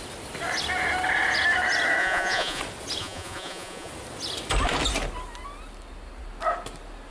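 A sheep bleats for about two seconds. Then a door thumps open loudly, followed by two softer knocks near the end.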